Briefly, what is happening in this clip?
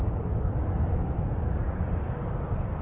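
Airbus A320neo-family airliner's Pratt & Whitney geared turbofan engines at takeoff thrust: a steady, heavy jet rumble through the takeoff roll, rotation and initial climb.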